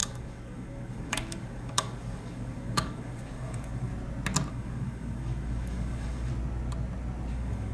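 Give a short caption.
Small sharp clicks and taps, about a dozen spread irregularly, from a smartphone's mainboard being set into its frame and its flex-cable connectors being pressed home onto their board sockets, over a low steady hum.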